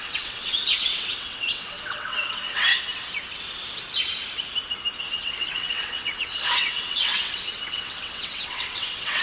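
Several small songbirds chirping and calling, with a long rapid trill of evenly repeated high notes around the middle, over a steady background hiss.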